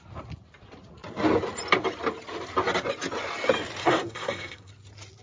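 Dry branches and debris being dragged and shifted inside an abandoned car: irregular rustling and scraping with scattered sharp clicks and snaps, busiest in the middle.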